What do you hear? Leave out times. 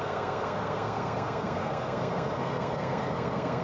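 Diesel engine of a truck-mounted crane running steadily as the crane lifts a heavy load, with a steady high whine over the engine hum.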